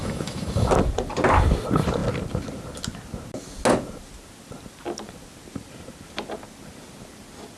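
Plastic bicycle pedals being handled and fitted: light clicks and rattles of plastic and metal, one sharp click about three and a half seconds in, then a few faint ticks as a pedal spindle is brought to the crank arm's thread.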